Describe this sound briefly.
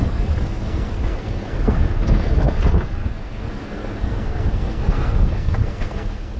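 Wind rushing over the camera microphone on a fast mountain-bike descent, with the tyres rumbling on a dirt trail and frequent knocks from the bike as it goes over bumps.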